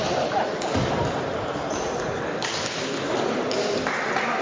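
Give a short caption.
Table tennis balls clicking off bats and tables in rallies at several tables at once, over steady chatter of voices in the hall.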